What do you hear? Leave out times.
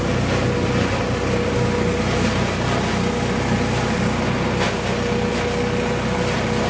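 Honda 13 hp single-cylinder petrol engine of an insulation-blowing (carding) machine running steadily under load.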